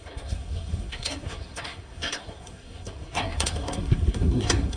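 Irregular metallic clicks and clinks of a socket ratchet and pliers being fitted and worked on a nut and bolt, with low rumbling handling noise growing louder about halfway through.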